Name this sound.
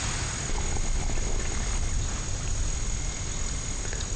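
insects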